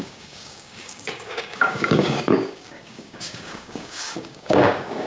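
Wooden legs of a dismantled bamboo table knocking and clattering as they are handled and carried, a few sharp knocks with rustling between them.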